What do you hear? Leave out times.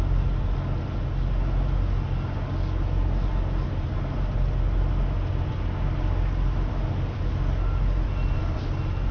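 Steady low rumble of the car ferry M/V Woods Hole's diesel engines as the vessel comes close.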